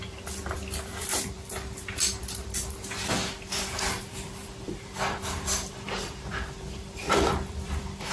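Small irregular clicks and crackles of fingers peeling the thin shells off cooked shrimp, over a faint steady hum. About seven and a half seconds in comes one louder short puff of breath through pursed lips.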